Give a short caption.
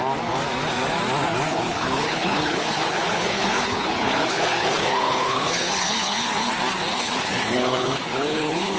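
Several large-scale (1:5) off-road RC buggies' small two-stroke petrol engines racing together. Each one revs up and down as it brakes and accelerates, and their buzzing pitches weave over one another.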